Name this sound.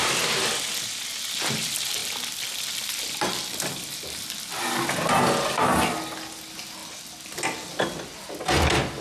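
sizzling food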